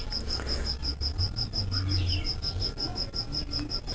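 Insect chirping steadily, a high-pitched pulse repeating about five times a second, with a faint low hum underneath.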